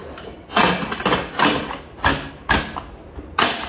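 A metal pressure cooker being handled, with about six sharp clacks and knocks as its parts knock together.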